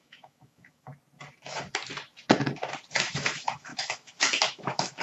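Clear plastic shrink-wrap being torn off a sealed box of hockey cards and crinkled in the hands. It starts about a second in as a fast, irregular crackling.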